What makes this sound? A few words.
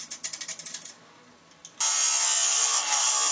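power tools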